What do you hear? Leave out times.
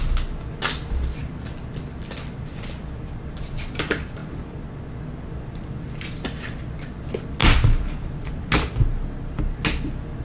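Trading cards and packs handled on a tabletop: scattered light taps and clicks.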